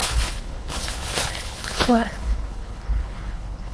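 Thin plastic produce bags rustling and crinkling in short bursts as they are handled, over a low rumble of handling noise on the microphone.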